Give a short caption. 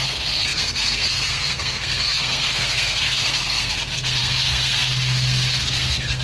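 A flock of jungle babblers chattering.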